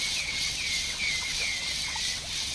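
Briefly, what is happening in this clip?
Insects chirring in loud, even, rapid pulses.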